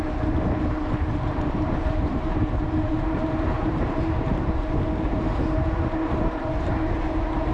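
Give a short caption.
Wind rushing over the microphone of a camera riding on a moving bicycle.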